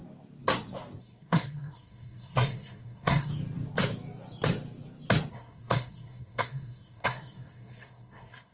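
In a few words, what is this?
impacts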